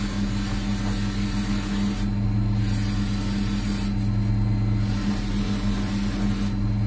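Mini lathe motor running with a steady hum while an amber bead is held against its spinning felt polishing wheel, loaded with compound. The bead rubs on the felt with a soft hiss that drops out briefly three times.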